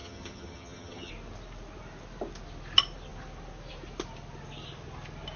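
Metal spoon clinking against a ceramic soup bowl and plate during a meal. There are a few light clinks and one sharper, briefly ringing clink about two and a half seconds in.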